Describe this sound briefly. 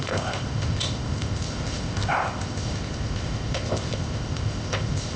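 Scattered light clicks and taps of hands handling plastic parts and hoses in a car's engine bay.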